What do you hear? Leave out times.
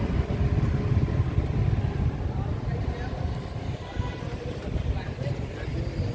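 Steady low rumble of street traffic, with motor vehicles passing.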